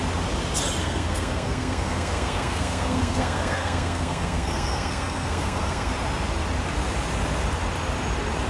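Steady low rumble of road traffic, with faint voices in the background around the middle.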